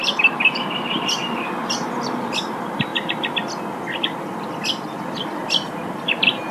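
Several birds chirping and calling in a dawn chorus: many short, high chirps and a quick run of clicking notes about two and a half seconds in, over a steady low hiss.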